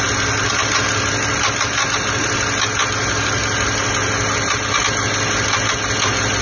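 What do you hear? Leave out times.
BMW petrol engine idling steadily, with a fast, irregular ticking and clicking on top of the hum. This is the unexplained engine noise whose source has not yet been found.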